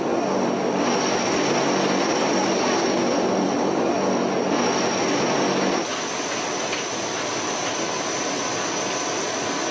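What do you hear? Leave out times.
Cargo aircraft engines running with a steady drone.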